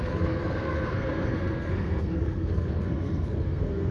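Tatra T3 tram running along the track, heard from inside the car: a steady low rumble of wheels on rails with a faint steady whine above it.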